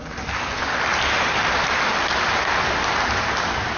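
Audience applauding in a large hall: a steady patter of clapping that starts just after the start and eases a little near the end.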